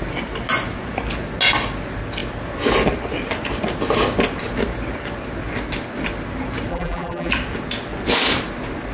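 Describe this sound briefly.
A person eating bibim-guksu noodles, slurping and chewing in a string of short noisy sounds, with a metal utensil clinking and scraping in a stainless steel bowl.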